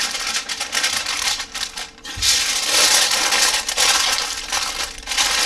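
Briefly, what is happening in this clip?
Double layer of aluminium foil crinkling and crumpling as it is folded by hand around a rack of ribs and pressed into a flat packet.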